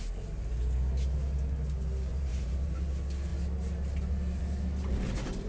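Interior of a MAZ-105 city bus on the move: the diesel engine's steady low drone, growing louder about half a second in and changing note about four and a half seconds in, with a few short rattles.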